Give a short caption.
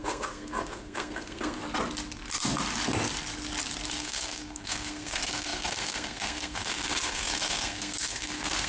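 A plastic courier mailer bag and bubble wrap being handled and opened by hand: irregular crinkling and rustling, with frequent sharp clicks, over a faint steady hum.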